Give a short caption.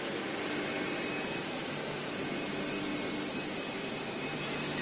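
Steady machinery noise of a running corrugated polyethylene pipe production line: a continuous even rush with a few faint steady tones.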